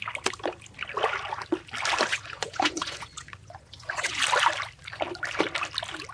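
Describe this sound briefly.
Plastic bottle float jerking and bobbing on river water, splashing and sloshing in irregular bursts as a hooked fish tugs on the line beneath it.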